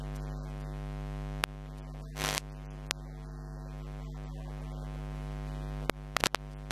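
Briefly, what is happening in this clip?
Steady electrical mains hum in the recording, broken by irregular sharp crackles and pops about a dozen times. No voice comes through.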